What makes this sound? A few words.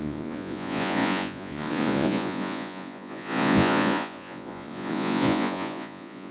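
skiing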